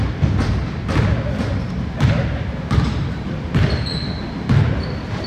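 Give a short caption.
Basketball dribbled on a hardwood gym floor.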